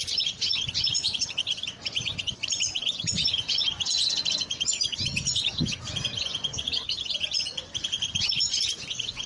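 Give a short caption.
European goldfinch singing: a fast, unbroken stream of high twittering chirps and trills.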